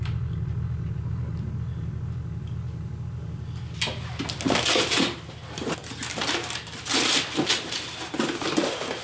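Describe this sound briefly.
A cardboard box sealed with packing tape being handled.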